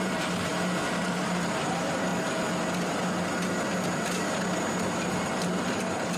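Pellet mill (pelletizer) running: a loud, steady mechanical whirr with a constant low drone.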